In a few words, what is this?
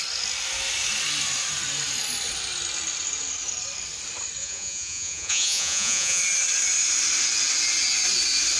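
power tool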